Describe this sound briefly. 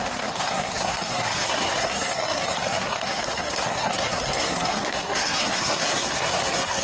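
Hooves of many horses clip-clopping on a paved road in a continuous, overlapping clatter: a mounted column with teams drawing field-gun carriages, passing at a walk.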